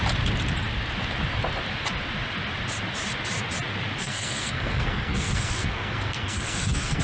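Aerosol can of Waxoyl cavity wax spraying in several short hissing bursts from about three seconds in, laying anti-corrosion wax inside the car's body seam, over a steady background hiss.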